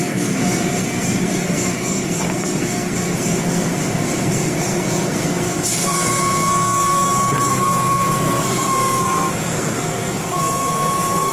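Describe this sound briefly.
Car wash machinery running with a steady mechanical noise.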